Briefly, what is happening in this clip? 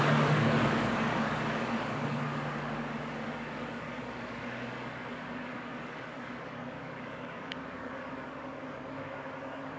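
A fire engine's diesel engine drones as the truck approaches, passes close by and pulls away.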